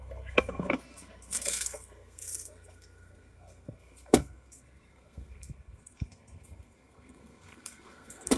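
Chaat being assembled by hand at a street-food cart: scattered clinks and knocks on steel plates and bowls, with brief rustles and soft wet squishing. The sharpest clink comes about four seconds in, another near the end.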